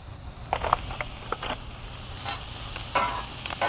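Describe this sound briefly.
Food sizzling on a Weber Q gas grill's griddle and grates.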